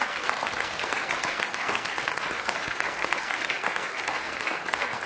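Lecture-hall audience applauding steadily, dense clapping from many hands.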